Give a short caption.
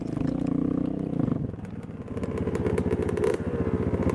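Dirt bike engines running on a rocky climb: the Honda CRF230F's air-cooled single-cylinder four-stroke idling close by.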